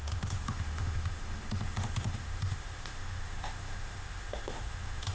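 Computer keyboard being typed on: a run of irregular key clicks as a short word is typed in, in small clusters with brief pauses between them.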